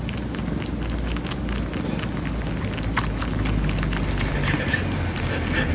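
Bengal cats purring faintly as a low, steady rumble, with soft licking sounds from one cat grooming itself, clearer in the second half.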